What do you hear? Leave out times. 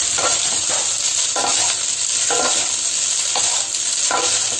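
Egg fried rice stir-frying on high flame in a non-stick kadai: a steady sizzle, with a wooden spatula scraping the pan and knocking against it as it turns and tosses the rice.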